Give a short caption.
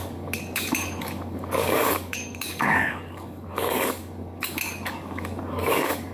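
Dishes and cutlery clinking during a meal.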